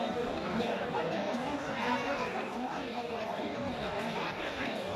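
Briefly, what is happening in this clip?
Many people talking at once in a large hall: a steady babble of overlapping voices.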